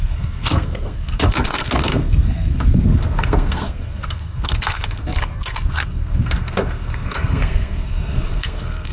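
Mud crabs being cut up and their shells cracked and prised apart by hand: a run of sharp cracks and clicks, thickest about one and a half to two seconds in and again around five seconds in, over a steady low rumble.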